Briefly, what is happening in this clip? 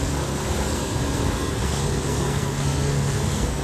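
Boat under way on choppy water: its engine runs with a steady low hum beneath loud wind on the microphone and rushing water.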